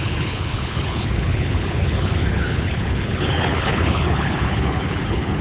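Steady low rumble of a diesel-hauled passenger train rolling in, with no single sharp event.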